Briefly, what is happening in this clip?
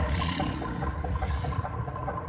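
DAF truck's diesel engine idling steadily, heard from inside the cab. Other traffic passes outside.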